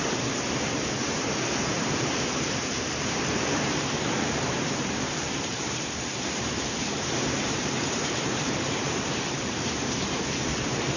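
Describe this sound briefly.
Steady rain, an even hiss that holds without a break.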